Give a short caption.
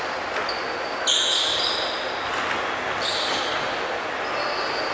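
Basketball game play on a hardwood gym floor: sneakers squeaking in short high chirps.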